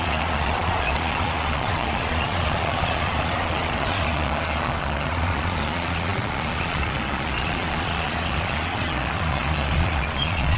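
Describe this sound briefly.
Steady, dense chatter of a large flock of birds in a murmuration, over the low rumble of road traffic.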